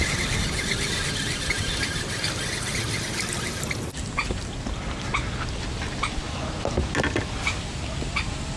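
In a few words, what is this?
fish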